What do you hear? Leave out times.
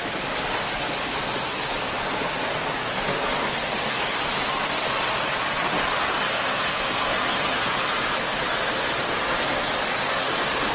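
O scale model trains running on the layout's metal track: a steady, even rolling rumble and hiss of wheels and motors.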